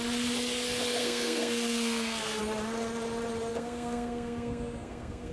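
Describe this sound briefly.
Ego battery-powered push mower running and cutting grass, with a steady electric hum from its spinning blade.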